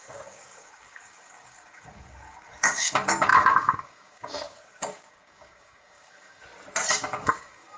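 Perforated metal skimmer clattering and scraping against a metal wok as fried bajjis are lifted out of the oil. There is a loud burst about two and a half seconds in, two short clicks, and another burst near the end, with a faint sizzle of oil at the start.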